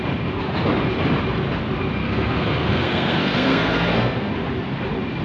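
Heavy diesel engines of a rough terrain crane and a truck running steadily. A hiss swells about two and a half seconds in and stops after about a second and a half.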